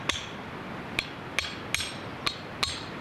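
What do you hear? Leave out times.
Back of a hatchet striking the spine of a blade set into the top of a wooden pole, driving it down into the wood.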